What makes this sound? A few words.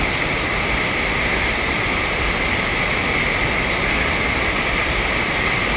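river water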